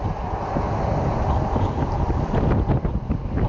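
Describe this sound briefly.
Wind buffeting the microphone of a handlebar-mounted action camera on an electric bike riding at speed: a loud, steady, rumbling rush with no break.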